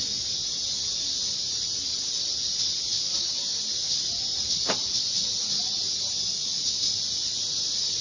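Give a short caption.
Steady high-pitched chorus of insects droning without a break.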